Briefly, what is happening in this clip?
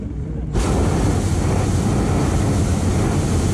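Hot-air balloon's propane burner firing.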